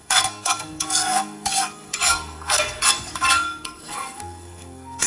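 A kitchen utensil scraping cooked onions out of a frying pan, a run of quick scrapes, then one sharp knock near the end.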